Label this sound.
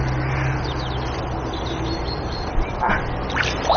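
duck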